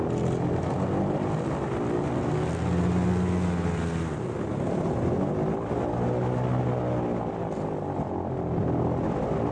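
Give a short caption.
Airboat engine and large air propeller running loudly.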